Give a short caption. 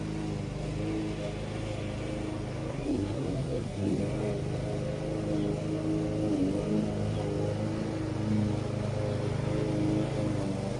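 Small petrol engines running: a string trimmer cutting grass, its engine pitch wavering up and down as it works, with a push lawn mower running alongside.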